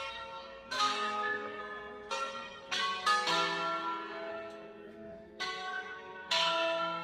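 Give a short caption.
Five church bells cast by De Poli in 1949 and tuned in E, rung by hand in Brescian concerto style.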